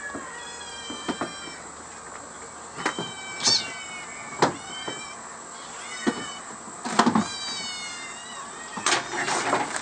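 A crowd of hungry kittens meowing over one another, high, short mews repeated again and again, with sharp knocks and clatter among them and a burst of rustling near the end.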